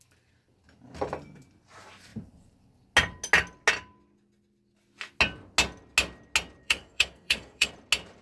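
Hammer tapping on the cylinder's motor mount of a Kawasaki KV75 two-stroke engine to loosen the cylinder off its studs. There are three sharp knocks about halfway in, then a steady run of about a dozen taps at roughly three a second.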